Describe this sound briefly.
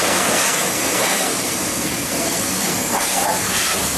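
Pressure washer spraying water onto a motorcycle: a steady hiss of spray over the hum of the machine's motor and pump.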